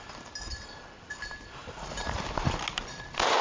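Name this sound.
shotgun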